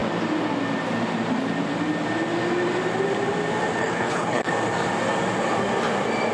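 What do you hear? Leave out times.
Hankyu electric train running at the platform: steady rail and running noise under a long, slowly rising motor whine.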